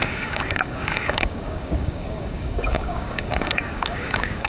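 Underwater sound from a camera held below the surface while snorkeling: irregular sharp clicks and pops over a low, muffled rumble.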